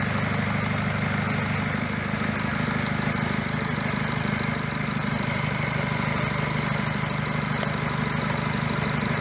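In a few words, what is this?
car engine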